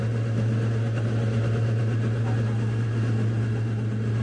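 Boat engine running at a steady pace, a low, even drone.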